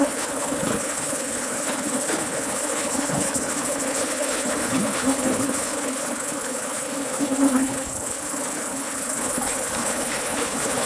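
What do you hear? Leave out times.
A disturbed colony of honeybees buzzing in a dense cloud around an opened wooden box hive as its comb is cut out: a steady, even hum.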